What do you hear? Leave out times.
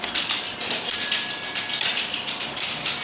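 Camcorder being handled while zoomed in.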